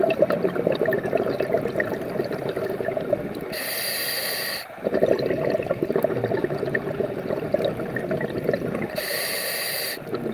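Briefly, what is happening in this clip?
Scuba diver breathing through a regulator underwater.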